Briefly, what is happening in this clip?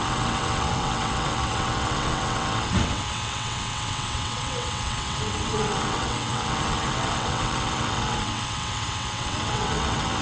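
Tattoo machine running with a faint, steady electric hum while lining into practice skin.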